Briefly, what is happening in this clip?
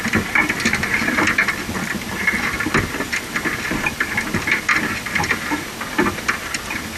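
Crabs clicking and scratching as they crawl over the wire mesh of a crab trap and its bait cage, heard underwater through a waterproof camera housing: a steady run of irregular sharp ticks and rasps.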